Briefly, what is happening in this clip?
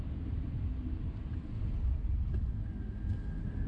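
Road traffic on a busy city boulevard: cars passing with a steady low rumble of engines and tyres.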